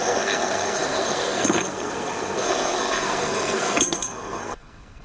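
Horizontal metal-cutting bandsaw running steadily as it cuts through aluminium bar stock, then cutting off abruptly near the end.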